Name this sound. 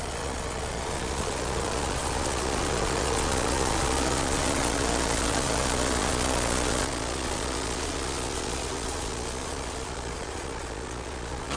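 wheat thresher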